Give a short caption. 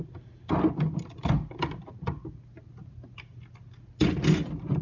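Lego bricks being pried apart and handled.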